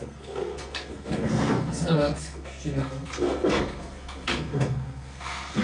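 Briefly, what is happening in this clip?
Indistinct talking among several people, with knocks and clatter as a laptop is turned round and handled on a desk.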